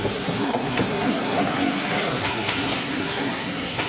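WAP-7 electric locomotive and its LHB coaches running past close along a station platform: a loud, steady rumble of wheels on rail, with a few sharp clicks from wheels crossing rail joints and a faint steady whine over it.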